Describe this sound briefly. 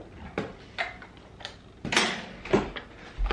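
Camera lenses being handled on a desk: a string of about a dozen sharp clicks and knocks at uneven spacing.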